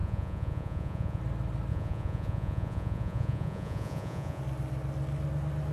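Modified off-road Jeep's engine running at low revs while the Jeep creeps forward, with a fine steady pulsing; its note rises a little and strengthens about three and a half seconds in.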